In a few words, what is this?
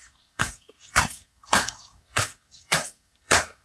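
knocking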